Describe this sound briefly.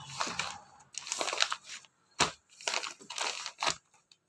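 Clear plastic packaging crinkling and rustling in irregular bursts as wrapped clothing packs are handled.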